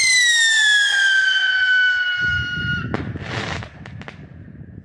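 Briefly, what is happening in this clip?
Whistling firework rocket.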